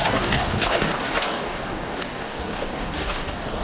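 Mountain stream water rushing and babbling over rocks, a steady splashing hiss with many small irregular gurgles.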